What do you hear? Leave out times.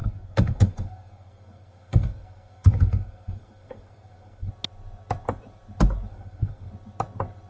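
Typing on a computer keyboard.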